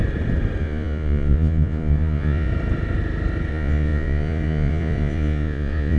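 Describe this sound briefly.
Honda CRF250 Rally's single-cylinder four-stroke engine running on the overrun, engine braking down a rough dirt track, with a steady low rumble.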